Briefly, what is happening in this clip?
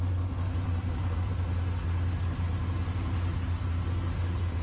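Hot rod engine idling with a steady, deep, low rumble that holds even throughout.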